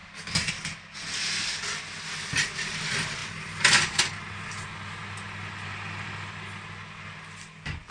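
A metal baking tray is slid onto an oven rack with scraping and clinks, over the steady hum of the convection oven's fan. Near the end the oven door shuts with a knock.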